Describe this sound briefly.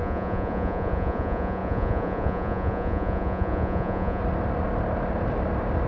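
Car driving at a steady speed: a constant engine hum with tyre and road noise, holding the same pitch throughout with no revving or gear changes.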